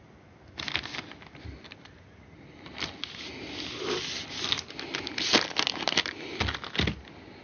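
Packaging crinkling and rustling as a chainsaw guide bar is handled and unwrapped, with two soft knocks near the end.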